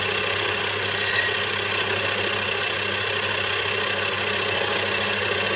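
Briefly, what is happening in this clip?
Benchtop metal lathe running, its motor and gear train humming and whining steadily while the tool cuts an aluminium crank release lever held in the chuck.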